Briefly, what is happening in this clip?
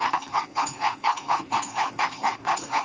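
O gauge model GWR pannier tank locomotive's DCC sound decoder playing steam exhaust chuffs as the engine pulls away with its train.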